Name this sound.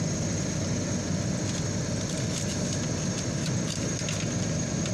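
car engine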